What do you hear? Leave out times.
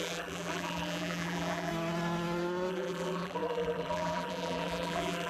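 125cc racing motorcycle engine revving hard under acceleration.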